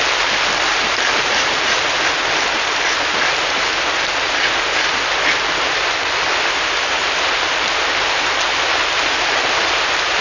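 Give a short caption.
Steady hiss like light rain.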